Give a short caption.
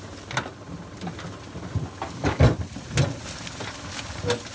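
Kubota Sunshine compact tractor running steadily as it drives through a dry cornfield, with frequent irregular knocks and clatters over the engine noise.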